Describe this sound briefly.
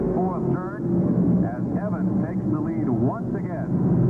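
A pack of modified stock cars racing on a short oval, their V8 engines at full throttle. The pitch of many engines swells and falls continuously as the cars pass and go through the turns.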